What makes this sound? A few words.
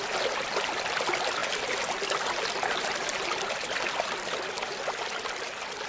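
stream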